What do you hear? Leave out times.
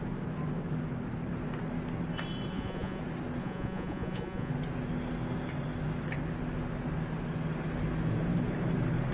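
A dog gnawing a raw carrot.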